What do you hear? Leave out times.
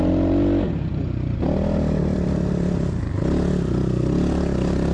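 Motor vehicle engine running, its pitch rising and falling as it revs up and eases off several times.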